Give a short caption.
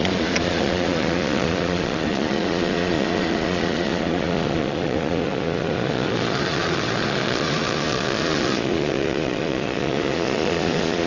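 Motorcycle engine running on a winding downhill ride, its pitch rising and falling again and again with throttle and gear changes, over a steady rush of wind and road noise.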